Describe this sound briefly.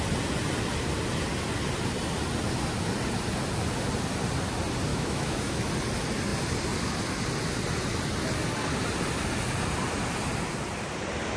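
Johnston Creek's rapids and cascades rushing through the narrow canyon.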